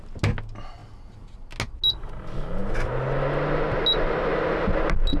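Vango portable induction hob being plugged in and switched on: a couple of clicks, then three short high beeps as its buttons are pressed, while its cooling fan spins up with a rising hum into a steady whir.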